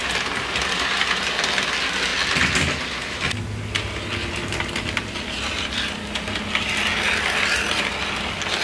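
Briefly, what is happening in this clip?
HO scale model train running on sectional track: a steady rattle of metal wheels with many small clicks over the rail joints.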